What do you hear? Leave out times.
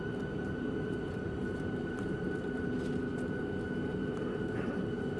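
Cabin noise of a Boeing 737-700 taxiing, its CFM56-7B jet engines running at taxi power with a steady whine.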